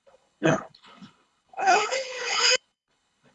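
A baby fussing: a short cry about half a second in, then a whiny, wavering cry lasting about a second, heard over a video call.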